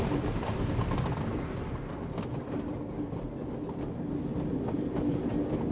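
Great Coasters International wooden roller coaster train rolling along its wooden track: a steady rumble with rattling clatter from the wheels and cars.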